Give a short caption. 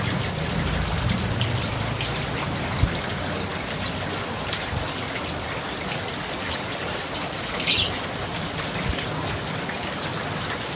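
Steady rain falling, an even hiss with many short high drips and plinks of water scattered through it.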